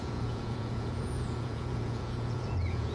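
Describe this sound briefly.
Outdoor ambience: a steady low hum under a steady insect drone.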